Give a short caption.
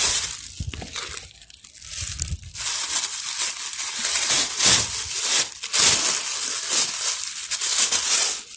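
Clear plastic freezer bag crinkling and rustling in irregular bursts as peat is poured and pushed into it by hand, with a few dull thuds as handfuls drop in.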